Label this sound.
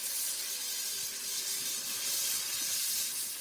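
steam locomotive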